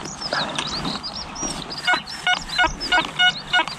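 Birds chirping, then a metal detector sounding a quick run of about six short, pitched beeps over the last two seconds as its coil is held over a dug hole, signalling a target.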